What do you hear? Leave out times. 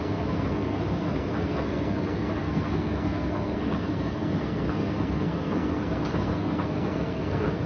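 Indesit IDC8T3 condenser tumble dryer running mid-cycle: a steady motor hum with a constant tone, the drum turning with light scattered clicks.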